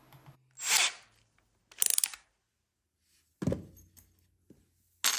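A few short scraping and rattling handling noises, then a solid thud a little past halfway as a cordless drill is set down on a hardwood floor. A brief rustle follows near the end.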